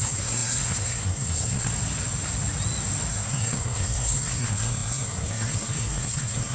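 Steady, unbroken high-pitched insect drone over a steady low rumble, with a few faint ticks.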